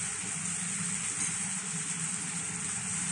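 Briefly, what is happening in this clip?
Shrimp and bell pepper strips sizzling in a frying pan as they are stirred with a wooden spoon: a steady frying hiss.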